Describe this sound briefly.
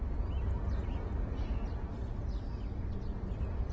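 Outdoor ambience.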